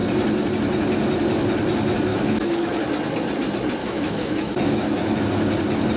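Paper napkin folding machine running: a loud, steady mechanical noise with an even low hum.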